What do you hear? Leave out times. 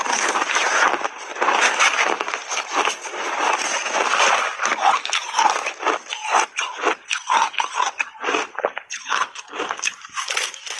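Refrozen shaved ice coated in matcha powder being bitten and chewed close to a clip-on microphone.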